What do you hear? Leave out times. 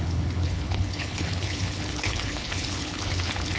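Food sizzling in hot oil in a pan while being stirred, with occasional clicks of the spatula against the pan.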